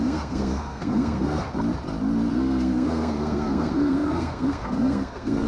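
Enduro dirt bike engine under the rider's throttle as it is ridden over loose rocks, the revs rising and falling in short blips, held steadier for about a second near the middle.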